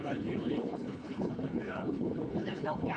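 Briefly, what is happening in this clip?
Wind on the microphone and water noise aboard a small open boat underway, with voices talking over it.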